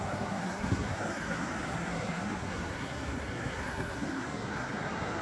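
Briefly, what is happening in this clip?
Steady road traffic noise: cars passing on the street beside the tram tracks.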